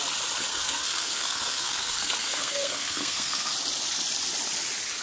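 Waterfall pouring steadily, heard close at its foot: an even, unbroken hiss of falling and splashing water.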